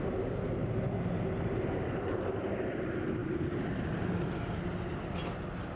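Jet flyover sound: a loud, steady rushing noise with a droning tone under it, which cuts off suddenly near the end.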